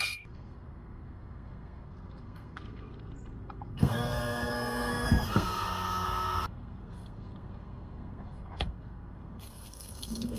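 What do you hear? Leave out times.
Water running through a garden hose hooked up to flush the outboard.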